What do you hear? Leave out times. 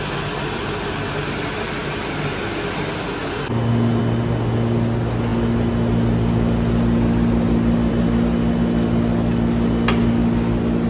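Continuous biomass carbonization plant machinery running: a steady rushing noise.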